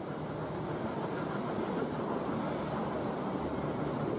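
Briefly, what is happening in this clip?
V/Locity diesel railcar set running beside the platform.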